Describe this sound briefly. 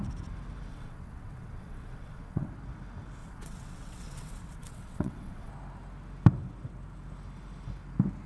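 Aerial fireworks going off.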